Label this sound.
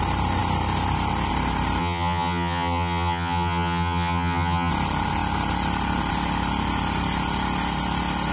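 engine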